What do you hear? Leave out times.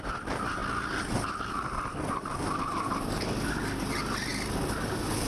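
A 13 hp kart's engine runs hard through a sequence of corners, heard from the driver's seat.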